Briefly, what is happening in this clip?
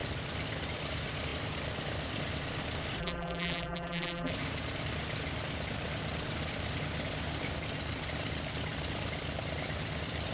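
The twin Wright R-1820 Cyclone nine-cylinder radial engines of a Grumman S-2 Tracker running steadily on the ground, propellers turning, with no change in engine speed.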